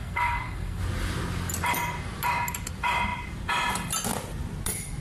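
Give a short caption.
Metal tools and parts clinking and knocking on a steel workbench while an Isuzu 4JA1 diesel injection pump is being worked on, with sharp ringing clinks scattered throughout.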